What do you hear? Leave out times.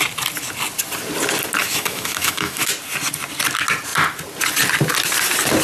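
Hands handling a radio-controlled truck and rummaging for its parts: a run of light clicks, taps and rustles.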